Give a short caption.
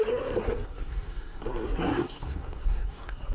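1/10-scale RC rock crawler's electric motor and geartrain whining as it climbs a rock face, the pitch rising and falling with the throttle in spurts with short pauses.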